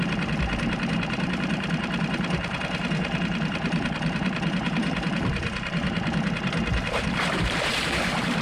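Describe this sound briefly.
Small boat motor running steadily at idle, a constant even mechanical drone.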